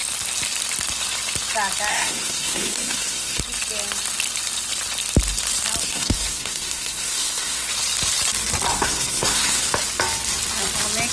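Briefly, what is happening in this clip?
Lemongrass, garlic and red chili paste sizzling steadily in hot oil in a frying pan. Now and then a wooden spatula knocks against the pan as it is stirred.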